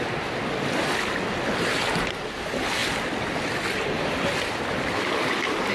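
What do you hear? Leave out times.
Virgin River flowing shallow and fast over rocks: a steady rushing wash of water, with a few sharper splashes now and then.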